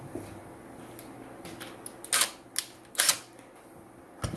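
A few sharp metallic clicks and clatters of hand tools being handled, the loudest cluster about two to three seconds in.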